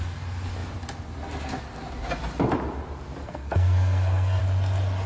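Sharp wood chisel scraping and cutting the old windshield urethane off the metal pinch weld: scattered scrapes and clicks, the loudest a little past halfway. A low hum runs underneath and gets louder for the last second and a half.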